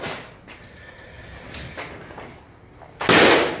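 Powder-actuated nail gun fired once, about three seconds in, its .22-calibre powder load driving a fastener through a wooden wall plate into the concrete floor: a single sharp bang that dies away over about half a second. A few faint clicks come before it.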